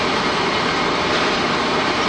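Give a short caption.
Steady industrial din of a pipe-coating plant's machinery, broken by a dozen or so loud metallic clanks and bangs at irregular intervals.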